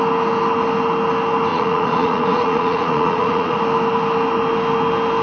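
Podiatry drill with hose suction running steadily while its sanding cap buffs hard skin off a heel: a constant whine over an even suction hiss.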